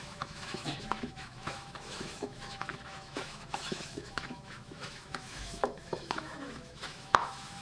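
Long, thin wooden rolling pin working flatbread dough on a wooden board: irregular clicks and light knocks of the pin against the board, with soft rubbing as it rolls. One sharper knock comes near the end.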